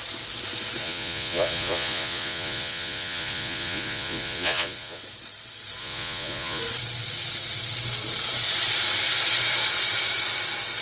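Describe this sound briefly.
Chopped vegetables, spices and Maggi noodles frying and sizzling in an aluminium pot as they are stirred, with a few sharp clinks of a metal spoon against the pot.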